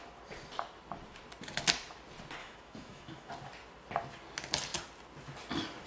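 Kitchen knife roughly dicing garlic: irregular, separate taps and knocks, about one or two a second, the loudest about one and a half seconds in and near the end.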